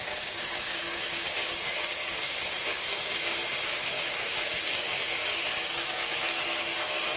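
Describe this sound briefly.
Bosch IDH182 'Freak' 18 V brushless impact driver hammering without a break as it drives a long 1/2 x 8 in lag screw into stacked pine boards, played back sped up so the impacts run together into a steady buzz.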